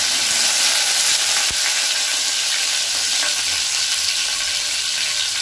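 Fresh curry leaves sizzling in hot coconut oil with popped mustard seeds in a stainless steel pan. The sizzle is steady and cuts off suddenly near the end.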